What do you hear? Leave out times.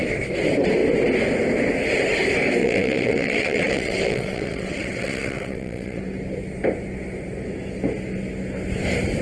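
Rushing spray of a fire hose stream and hissing steam on a burning SUV, over the steady hum of the fire engine's pump.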